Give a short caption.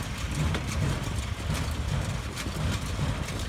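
MTZ Belarus tractor engine running steadily while towing a Kirgizstan small square hay baler that is working along the windrow.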